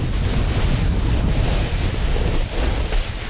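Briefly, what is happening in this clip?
Wind buffeting a GoPro's microphone as a snowboard rides fast down a steep snow chute, with the board scraping and hissing over the crusty spring snow in surges.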